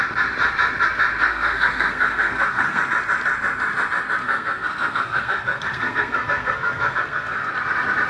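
Howes DCC sound decoder in a Hornby A4 model locomotive, playing steam exhaust chuffs through a small megabass speaker in the tender: an even beat of about four chuffs a second as the engine runs, growing a little louder near the end.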